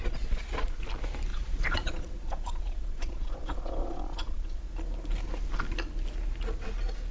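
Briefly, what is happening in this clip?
Hubba Bubba bubble gum being chewed close to a clip-on microphone.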